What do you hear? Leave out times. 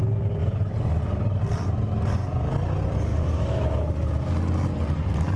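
Ultra4 rock-racing buggies' engines running under load as they climb a rocky hill, their pitch rising and falling.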